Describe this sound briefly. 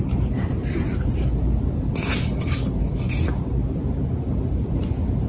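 Popped popcorn and paper being handled: light, scattered crackles and rustles as pieces are picked up off a paper towel and pressed onto glue on a paper sheet, with a steady low hum underneath.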